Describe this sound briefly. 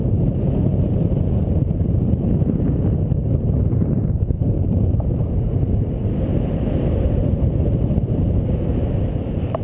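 Wind rushing over the microphone of a camera carried by a paraglider pilot in flight, a steady low buffeting noise.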